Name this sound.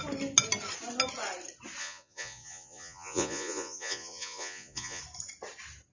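rooster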